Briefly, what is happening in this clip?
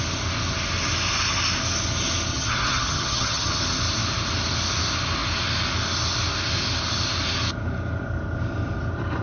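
Gravity-feed airbrush spraying with a steady hiss, misting paint close in onto a model's panels.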